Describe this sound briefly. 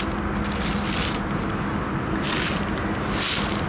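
Steady noise of distant highway traffic, with a few crackling rustles of leaf litter and twigs underfoot or under hand.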